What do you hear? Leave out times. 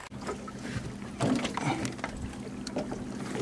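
A boat engine running with a steady low hum, with scattered clicks and knocks from gear being handled aboard.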